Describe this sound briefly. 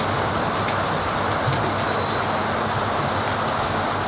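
Steady rain falling, with scattered drip ticks, over a faint low hum.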